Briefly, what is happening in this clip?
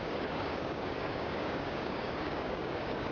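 Offshore race boat running at speed, heard on board: wind, water and engine noise blended into one steady, loud rush with no distinct engine note.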